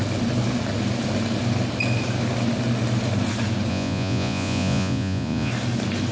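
Minced chicken and lemongrass frying in a pan, stirred with a wooden spatula, over a steady low mechanical hum from the kitchen.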